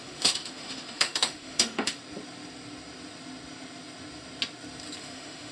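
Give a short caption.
A spatula stirs and tosses yakisoba noodles through a cream sauce simmering in a frying pan.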